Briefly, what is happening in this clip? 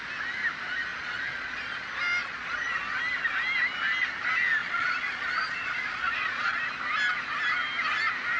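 A flock of gulls calling, many birds at once in a dense run of overlapping calls.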